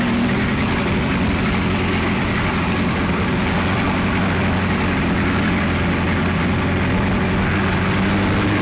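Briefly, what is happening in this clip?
Boat's outboard motor running steadily, towing an inflatable ringo tube.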